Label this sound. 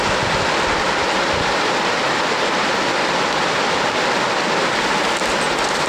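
river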